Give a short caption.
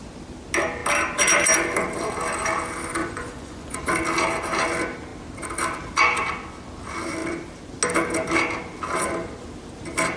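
Handheld rotary tool spinning a brass wire wheel against a steel pin.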